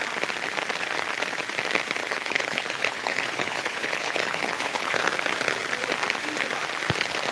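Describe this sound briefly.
Heavy rain falling steadily on an umbrella held overhead, a dense hiss full of small drop ticks.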